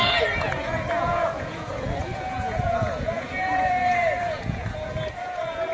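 Many voices shouting and cheering, some in drawn-out calls, as a big pack of cross-country runners streams past on grass, with the footfalls of the crowd of runners underneath.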